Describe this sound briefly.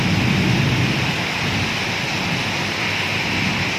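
Heavy downpour: dense, steady rain hitting corrugated metal roofs and flooded ground.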